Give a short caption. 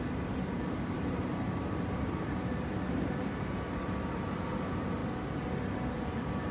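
Horizontal hydraulic baler running steadily: a mechanical hum with several steady tones.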